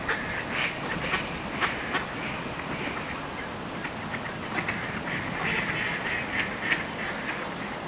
Lithuania, Vilnius, city ducks
ducks at river